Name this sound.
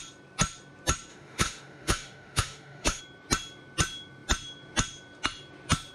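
hammer and anvil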